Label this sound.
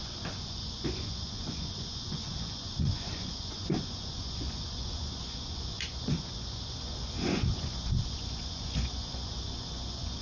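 plastic handling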